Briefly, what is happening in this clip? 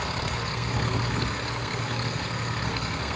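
Cummins 6.7-litre turbo-diesel inline-six idling steadily under the raised hood.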